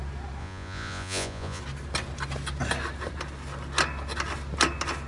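Hands handling old wiring and rubber hoses in a classic car's engine bay: scattered rubbing and rustling with light clicks, and a few sharper ticks in the last second and a half.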